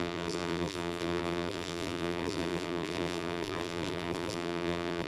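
A nylon spatula handles a roti in a nonstick frying pan, giving a few faint scrapes and clicks and one sharp knock against the pan near the end, over a steady low hum.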